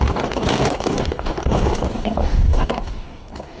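Things being packed into a hard plastic storage box: a run of light knocks, clicks and rustles that dies down about three seconds in.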